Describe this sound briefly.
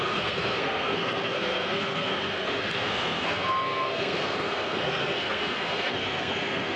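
Jet airliner engines running, a loud steady rush of noise with faint high whining tones held within it.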